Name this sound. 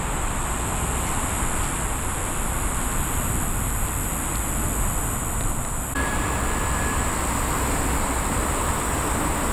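ambient noise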